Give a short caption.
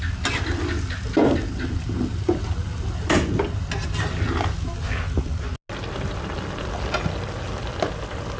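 Catfish and bamboo shoots sizzling in a steel wok, with a metal spoon stirring and now and then clinking sharply against the pan.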